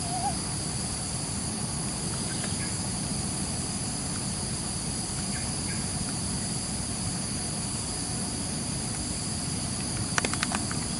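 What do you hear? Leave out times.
Steady chorus of insects trilling at several high pitches.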